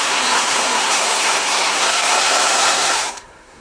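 Radio-controlled model bulldozer running: its small electric drive motors and gearing make a steady, noisy whir that cuts off sharply about three seconds in.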